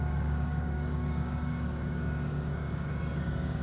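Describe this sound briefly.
Hitachi ZX60 midi excavator's diesel engine running steadily while the machine slews its upper structure.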